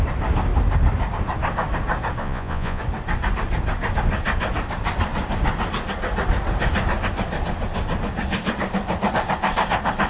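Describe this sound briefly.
Steam locomotive hauling a train of coaches approaching and passing.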